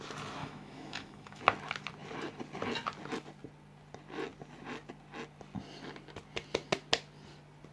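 Raw cornstarch being squeezed in the hands and chewed: soft crunching and crackling. Near the end comes a quick run of about five sharp slaps as floury hands are clapped together.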